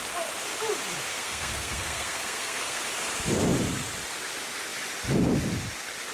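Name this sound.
waterfall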